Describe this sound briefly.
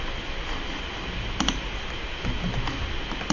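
Scattered computer mouse and keyboard clicks, about a dozen sharp single clicks at uneven intervals, over a faint steady hiss from the microphone.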